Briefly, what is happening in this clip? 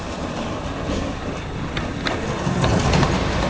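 HO scale model train running along its track.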